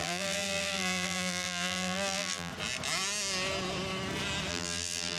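Racing motorcycle engine revving high and holding its pitch on a hill climb run. It eases off and picks back up about halfway through, and again near the end.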